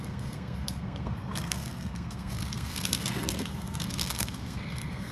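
Clear plastic packaging of a diamond-painting kit crinkling faintly in scattered bursts as it is handled and set aside, over a low steady hum.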